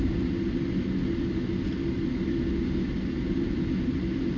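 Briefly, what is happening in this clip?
Steady cabin noise inside a Boeing 787-8 airliner: the engines and airflow make a constant low rumble with a steady hum.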